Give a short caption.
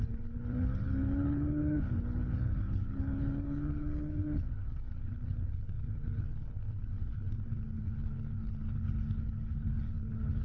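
Ferrari 458 Italia's V8 heard from the cabin under hard acceleration.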